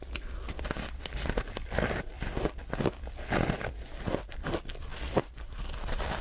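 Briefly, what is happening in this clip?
Close-miked crunching of a slab of frozen crushed ice being bitten and chewed: a dense, irregular run of sharp cracks and crackles.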